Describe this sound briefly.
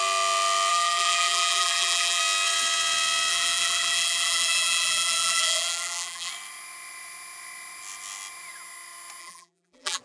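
Milling machine's face mill cutting a metal bar.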